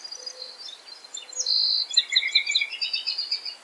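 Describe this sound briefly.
A short recording of songbirds singing, played on a loop.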